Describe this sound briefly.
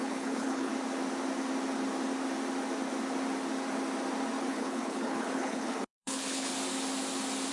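Gravity-feed paint spray gun hissing as it sprays paint, over a steady hum.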